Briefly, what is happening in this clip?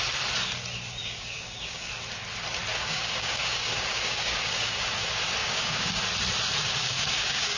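Model trains running on the layout: a steady hiss of wheels on the rails with a low motor hum that comes and goes in stretches over the first two-thirds.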